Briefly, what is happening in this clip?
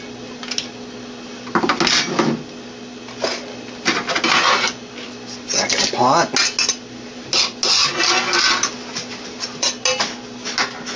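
Metal tongs and a fork clicking and scraping on a plastic cutting board as cooked chicken breast is pulled apart.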